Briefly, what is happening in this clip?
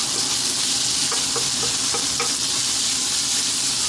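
Sliced onions, garlic-ginger paste and chopped green chillies sizzling in hot oil in a nonstick wok, with a steady hiss. A wooden spatula stirring them, with small scrapes and taps against the pan.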